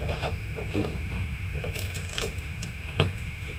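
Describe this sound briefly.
Clear slime being poked and pressed with fingers in a plastic tub, giving faint sticky clicks and crackles.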